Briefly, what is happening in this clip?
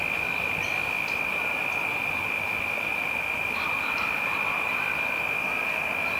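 A night-time chorus of calling insects: one steady, unbroken high-pitched trill, with a few faint short chirps here and there.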